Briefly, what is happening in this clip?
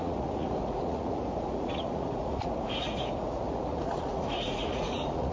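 Steady low outdoor rushing noise with scattered short, high bird chirps and a few sharp ticks.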